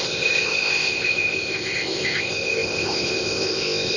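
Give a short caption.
Vacuum cleaner running steadily with a high whine, its hose nozzle sucking up hair, crumbs and dirt from a car's floor carpet.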